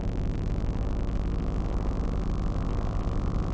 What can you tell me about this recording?
Soundscapes > Other
Deep Evolving Drone Bass
A deep evolving sequence of Bass tones and harmonics, created using several instances of Phase Plant and Pigments, processed further in Reaper. Enjoy~